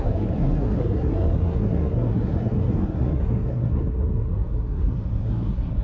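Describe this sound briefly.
Wind buffeting the microphone over the steady road noise of a moving car.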